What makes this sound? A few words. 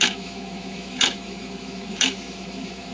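clock tick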